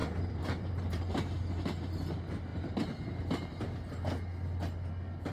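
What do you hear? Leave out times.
MBTA commuter rail diesel locomotive running in close past the platform, its engine drone heavy.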